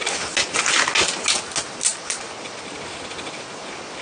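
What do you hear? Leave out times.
Pencil and marker strokes on drawing paper: clusters of quick, sharp scratches with a few longer scratchy shading passes.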